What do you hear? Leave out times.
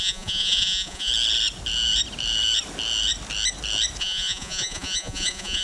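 Outdoor wildlife ambience.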